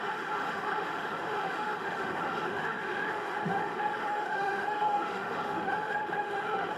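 Studio audience laughing, steady and unbroken throughout.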